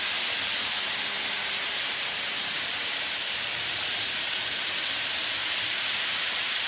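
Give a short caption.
N-scale model trains running on Kato Unitrack.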